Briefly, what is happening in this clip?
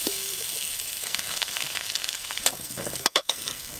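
Sliced potatoes and bitter gourd sizzling as they fry in a metal wok, stirred with a spatula that scrapes and clinks against the pan.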